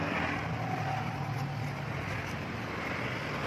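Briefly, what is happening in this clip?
Sandpaper rubbed by hand over a steel knife blade cut from a motorcycle brake disc, in repeated scratchy strokes.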